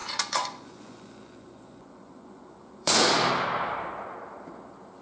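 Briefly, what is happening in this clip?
260 Remington bolt-action rifle: a run of sharp metallic clicks as the bolt is worked and a fresh round chambered.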